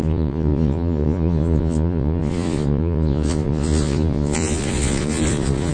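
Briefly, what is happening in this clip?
A person biting into and chewing a chicken gyro close to the microphone, with short soft clicks now and then, over a steady low outdoor background rush.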